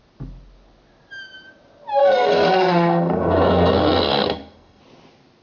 Soundscapes > Indoors
Creaking wooden door v12
Door, Room, Wooden